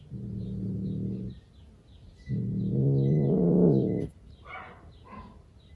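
Adult cat growling low, twice, the second growl longer and louder; two short higher calls follow.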